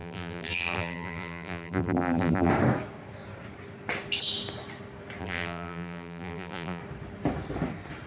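PVC door panels and frame profiles being handled and stacked: scrapes and knocks of plastic against plastic. The loudest knocks come about two to three seconds in, with another scrape a little after four seconds and softer knocks near the end.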